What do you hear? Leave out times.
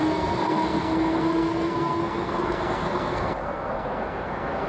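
An electric multiple unit pulling out, its traction motors whining in several tones that rise slowly in pitch as it picks up speed.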